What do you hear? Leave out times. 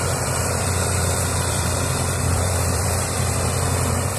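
Diesel tractor engines running hard under load, pulling a heavily loaded sugarcane trolley. It is a steady, deep engine drone that grows gradually louder.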